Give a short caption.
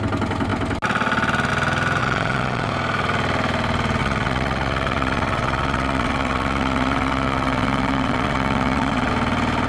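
Kubota RT120 walking tractor's single-cylinder diesel engine running steadily while pulling a trailer loaded with rice sacks through soft, muddy field ground.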